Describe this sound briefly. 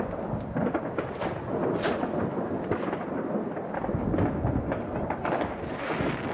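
Many fireworks going off at once: a continuous rumble of bangs with dense crackling throughout.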